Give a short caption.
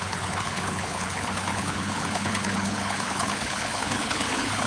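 Model train's passenger cars rolling past on the track: a steady hissing rattle of small metal wheels on the rails, with a low steady hum underneath.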